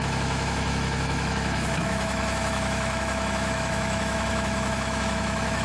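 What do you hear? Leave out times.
Perkins 2.5-litre three-cylinder diesel of a 1979 Massey-Ferguson 30B backhoe running at a steady idle.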